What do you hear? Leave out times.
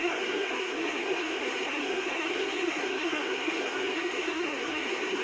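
CB radio receiver giving out steady static hiss on an open channel, with no station coming through between skip transmissions.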